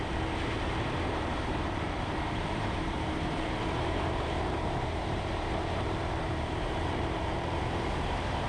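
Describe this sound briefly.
Continuous riding noise from a bike moving along a paved road: a steady low rumble with a faint hum running through it.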